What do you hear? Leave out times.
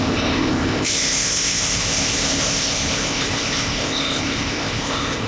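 Machinery of a short-cycle melamine laminating hot press line running.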